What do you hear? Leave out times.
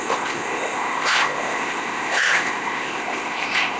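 Paint flung from a cup splattering onto a canvas lying on the floor: a series of short wet splats and swishes.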